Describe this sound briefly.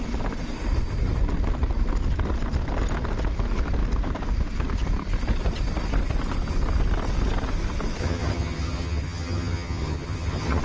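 Mountain bike riding down a dirt trail, heard from an on-board action camera: continuous wind buffeting on the microphone, with tyre noise and frequent rattles and knocks as the bike goes over bumps.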